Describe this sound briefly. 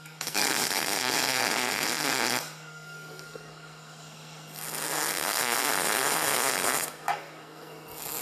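Gas-shielded MIG welder laying short beads on steel square tubing.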